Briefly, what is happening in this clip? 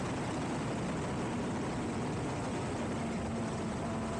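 A sport motorcycle engine running at road speed, heard from on board with heavy wind rush over the camera.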